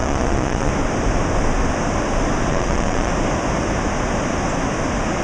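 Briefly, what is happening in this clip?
Ocean surf breaking below the cliffs: a steady, even wash of waves, with a few brief louder bumps along the way.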